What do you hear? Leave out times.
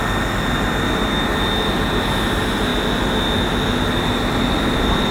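Fire hose hand-control branch throwing a powerful water jet.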